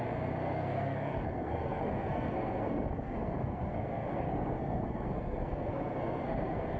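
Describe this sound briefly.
Suzuki GS500 motorcycle's air-cooled parallel-twin engine running.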